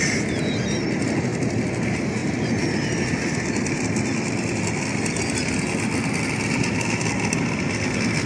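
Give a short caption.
A small fishing boat's outboard motor running steadily under way, heard as a dense low rumble mixed with a rush of wind and water.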